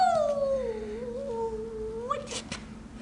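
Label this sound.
dog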